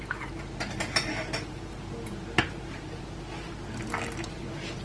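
Metal ladle clinking and tapping against a steel soup pot and a ceramic bowl while soup is dished out: a few scattered light clicks and knocks, the sharpest about two and a half seconds in, over a faint steady hum.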